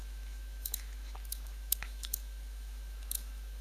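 A computer mouse clicking lightly several times, scattered irregularly, over a steady low hum.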